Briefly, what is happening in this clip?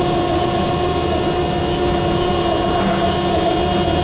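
CNC roll bending machine running through a bending step in automatic mode.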